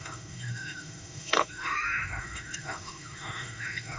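Potting soil being handled with a plastic trowel and pressed in by hand, mostly quiet. One sharp knock about one and a half seconds in, as the trowel meets the soil bucket.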